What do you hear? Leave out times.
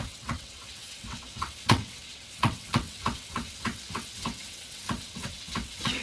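Stir-frying in a frying pan.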